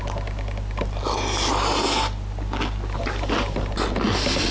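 A mouthful of Reese's Puffs cereal in milk being chewed close to the microphone: many small crunches, with two louder, longer stretches of crunching about a second in and near the end.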